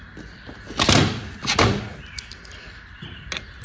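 Hand tools being handled: a sharp metallic clunk about half a second in, then a duller thud about half a second later.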